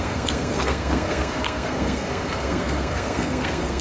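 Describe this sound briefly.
A person chewing food close to the microphone, with scattered wet mouth clicks and smacks.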